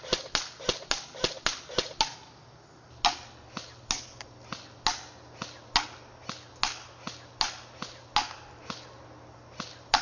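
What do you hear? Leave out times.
Echo 1 MP5J airsoft electric gun firing single shots on semi-auto.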